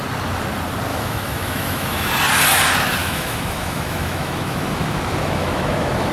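Street traffic noise: a steady low engine rumble, with a louder whoosh that swells and fades about two and a half seconds in.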